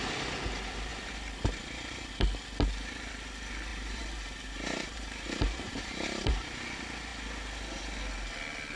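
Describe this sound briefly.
A dirt bike's engine runs muffled under a steady rush of noise, heard through a helmet-mounted camera's housing.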